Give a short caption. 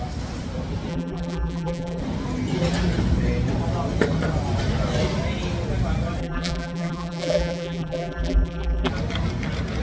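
Indistinct voices over a steady low rumble, with a few faint clicks.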